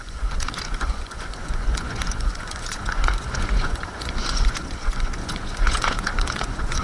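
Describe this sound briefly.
Cross-country skis sliding in groomed classic tracks, with short clicks of poles planting in the snow, over a low wind rumble on the microphone.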